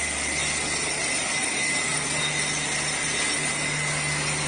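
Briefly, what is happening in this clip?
Truck-mounted borewell drilling rig running steadily: a continuous low engine drone with a steady high whine over it.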